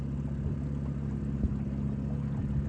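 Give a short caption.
Small boat's outboard motor running steadily at slow trolling speed, a low, even drone.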